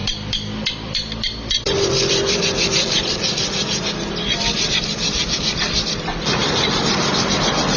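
A steel chipping hammer knocks welding slag off a fresh weld bead on a steel bar, about four sharp taps a second. About one and a half seconds in, it gives way to a steel wire brush scrubbing the weld clean in quick back-and-forth strokes.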